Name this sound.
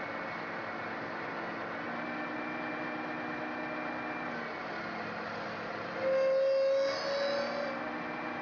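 metal lathe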